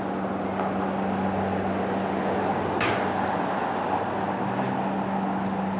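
Steady engine hum over city street traffic, with one sharp bang about three seconds in.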